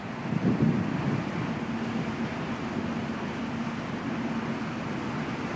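Ferry running at speed, heard from the stern: a steady engine hum under the rush of the churning wake, with wind on the microphone.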